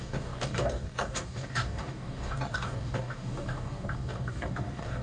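Sportfishing boat's engine running with a steady low hum, under scattered clicks and knocks and the voices of people on deck.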